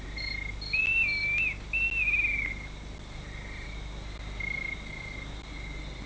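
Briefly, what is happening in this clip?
Night-time savanna ambience.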